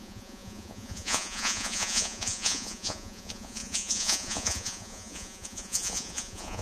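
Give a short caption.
Rattling plush cat toy crinkling and rattling in irregular bursts as a kitten grabs, bites and kicks it. A steady low hum runs underneath.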